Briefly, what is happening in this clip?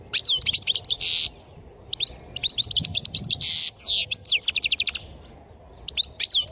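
European goldfinch singing.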